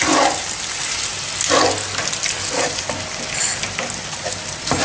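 Rigatoni and guanciale sizzling quietly in a frying pan as grated pecorino is stirred in, with a few short scrapes and stirs of a wooden spoon.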